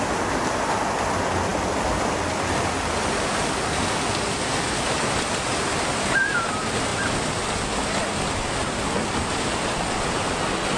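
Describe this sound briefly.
Large two-tiered fountain with its water jets splashing into the basin: a steady, even rush of falling water.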